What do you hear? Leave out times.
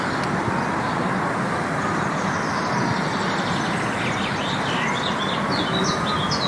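Small birds chirping in quick phrases over a steady hum of outdoor background noise, with a faint tone that slowly rises and falls several times.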